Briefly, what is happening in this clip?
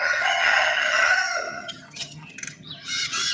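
Chickens feeding.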